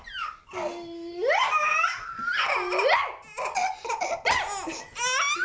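Baby laughing: a run of high squeals and giggles, each rising and falling in pitch, with short gaps between them.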